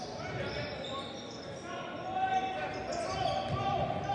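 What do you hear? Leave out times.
Basketball game sounds in a large gym: a ball bouncing again and again on the hardwood court, mixed with players' and spectators' indistinct shouts and chatter, echoing in the hall.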